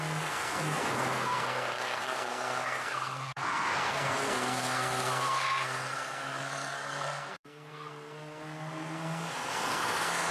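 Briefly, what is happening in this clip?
BMW E46 rally car's engine being driven hard, revs rising and falling through gear changes, with some tyre squeal. It comes in several short passes, each cut off suddenly.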